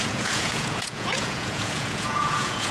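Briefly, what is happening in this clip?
Dry leaf litter crackling and rustling.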